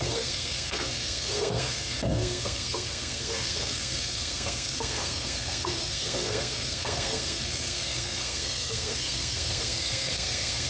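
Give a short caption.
Food sizzling and simmering in pots on a stovetop, a steady hiss, with a handful of short sharp knocks and clinks of dishes and utensils.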